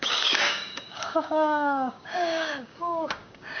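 Cordless nail gun firing once: a sharp, loud burst about a quarter second in. It is followed by a woman's high-pitched, falling laughs and squeals.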